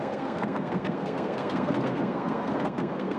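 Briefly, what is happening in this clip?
A 7.25-inch gauge miniature train rolling along with passengers aboard: a steady rumble and rattle of small wheels on the rails, with a dense run of clicks throughout.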